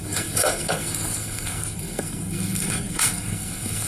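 Hand squeezing and mixing wet onion pakodi batter in a stainless steel bowl, with two sharp clicks against the bowl, about half a second in and about three seconds in, over a steady low hum.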